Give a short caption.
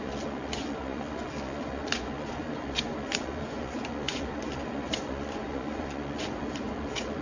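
A tarot deck being shuffled and handled.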